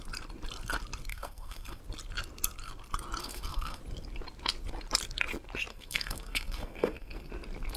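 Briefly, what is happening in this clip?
A person chewing and biting food close to the microphone: a steady run of sharp clicks and mouth sounds.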